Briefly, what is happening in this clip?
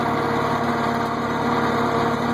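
International Cub tractor's small four-cylinder engine running steadily under light load in first gear, pulling mid-mounted cultivators slowly through the soil.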